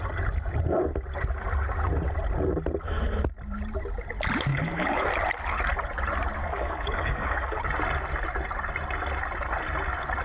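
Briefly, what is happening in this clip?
Underwater water noise picked up by a GoPro in its waterproof housing on a pole.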